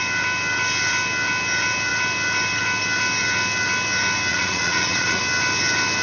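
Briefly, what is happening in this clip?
A Union Pacific freight train led by several diesel locomotives approaches and rolls past a grade crossing.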